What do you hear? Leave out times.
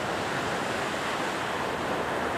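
Surf breaking on a sandy beach: a steady wash of small waves, swelling and easing slowly.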